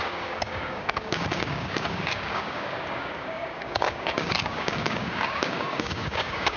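Fireworks finale barrage at very close range: a rapid, unbroken string of sharp bangs from shells launching and bursting, over a constant rumble.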